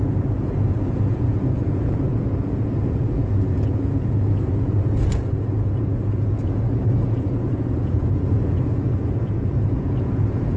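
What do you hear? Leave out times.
Steady low rumble of a car's engine and tyres heard inside the cabin while driving at speed, with a few brief faint clicks.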